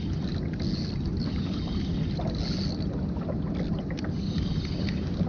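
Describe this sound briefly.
Kayak on calm water while a fish is played on a bent spinning rod.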